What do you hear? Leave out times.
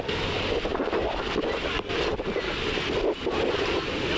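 Steady rushing noise of heavy rain and wind buffeting the phone's microphone over a flooded street.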